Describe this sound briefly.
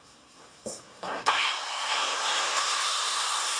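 A power tool running with a harsh, hissing noise, broken by a few short stops.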